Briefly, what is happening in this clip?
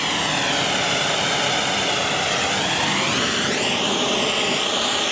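Oxy-fuel cutting torch flame burning with a steady rushing hiss as it heats a small O1 tool-steel part toward hardening temperature before an oil quench.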